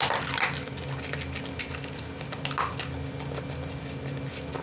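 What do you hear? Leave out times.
Dachshund chewing dry kibble, with scattered sharp crunches and many fainter ones. A steady low hum runs underneath.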